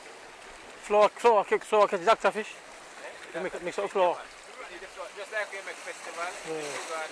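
Sea surf washing among shoreline rocks, a steady rushing, with men talking loudly over it from about a second in.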